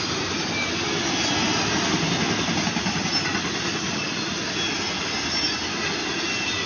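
Double-stack intermodal container well cars rolling past: a steady rumble of steel wheels on the rails, with short faint wheel squeals now and then.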